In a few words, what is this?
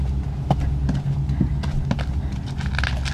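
footsteps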